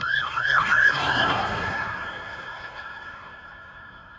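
Emergency-vehicle siren in a fast yelp, quick rising-and-falling whoops about three a second, loud at first and fading away over the next few seconds.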